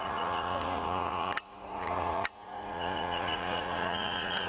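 Powered paraglider trike's engine and propeller droning steadily overhead at an even pitch, the sound dropping out briefly twice near the middle.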